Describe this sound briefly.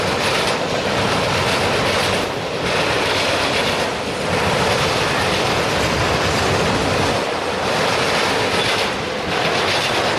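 Freight train of autorack cars rolling past at speed: a steady rumble of steel wheels on rail with a repeated clickety-clack as the wheels pass over rail joints.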